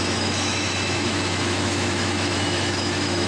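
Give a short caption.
Steady industrial machine noise with a low hum and several high, steady whines.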